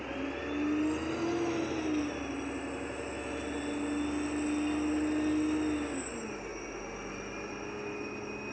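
VDL SB200 bus engine heard from inside the saloon, pulling away under power: the engine note climbs, dips as the gearbox changes up about one and a half seconds in, holds steady under load, then falls away as the driver eases off about five and a half seconds in. A high whine runs over it.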